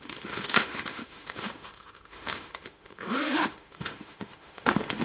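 Rustling and crinkling handling noise as packaged items are pushed into a PU leather handbag, with irregular sharp clicks and scrapes and a louder crinkly stretch about halfway through.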